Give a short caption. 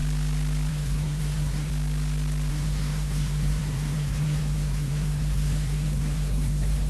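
Steady electrical mains hum with a faint hiss, with no other sound: the hum of an old silent home movie's tape transfer.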